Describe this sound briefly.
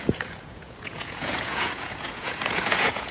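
Dry fallen leaves rustling and crackling as the leaf litter is disturbed, in uneven bursts with a few sharp clicks.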